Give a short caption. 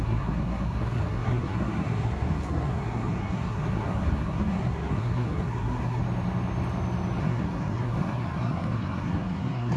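A MAN NL323F city bus with a MAN D2066 diesel engine and ZF EcoLife automatic gearbox, cruising at steady speed, heard from inside the cabin as a loud, steady drone.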